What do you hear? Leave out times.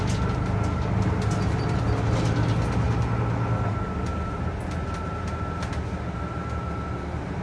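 Interior sound of a Solaris Urbino 12 IV city bus: the engine rumbles at a standstill.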